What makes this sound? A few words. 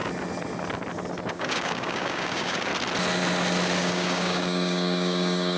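outboard motor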